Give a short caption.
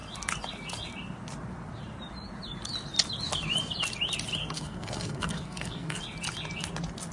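Birds chirping over a low background, with small crunching clicks.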